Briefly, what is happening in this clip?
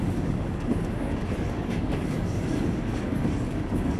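Loaded freight train of steel hopper cars rolling past at steady speed: a continuous rumble and clatter of steel wheels on the rails, with clicking as the trucks pass over the track.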